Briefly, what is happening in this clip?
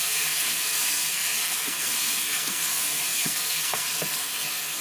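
Minced pork with shrimp paste sizzling in a hot pan as it is stir-fried, a wooden spatula scraping and knocking against the pan.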